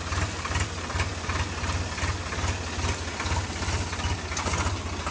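Mahindra Thar's engine idling with a steady low, rapid throb.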